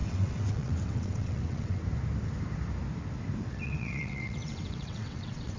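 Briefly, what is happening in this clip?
Outdoor ambience of a steady low rumble.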